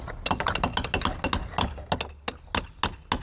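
Steel pointing chisels tapped with brick hammers, chipping old mortar out of the head joints between bricks. Rapid sharp metallic taps, about four a second, start under half a second in.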